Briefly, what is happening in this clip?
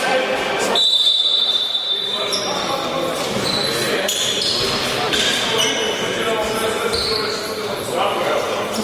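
Basketball hall during a break in play: indistinct voices of players and spectators echoing in the large hall, a basketball bouncing, and many short, high sneaker squeaks on the hardwood floor.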